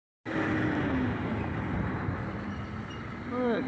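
Road traffic noise: a steady rush of a vehicle going by on the street, somewhat louder in the first second. A man's voice begins near the end.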